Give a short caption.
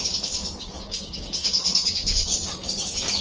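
A flock of European goldfinches twittering in repeated high bouts.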